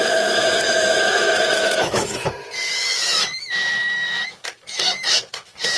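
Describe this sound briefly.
Electric drill boring holes in steel.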